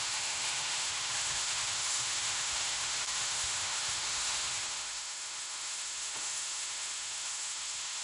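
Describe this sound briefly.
Beef, mushrooms and peppers sizzling steadily in a frying pan, with the dish nearly done.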